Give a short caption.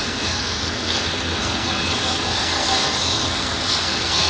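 Groups of sharp wooden knocks and clacks as bar clamps are set on a glued, laminated bent-wood frame.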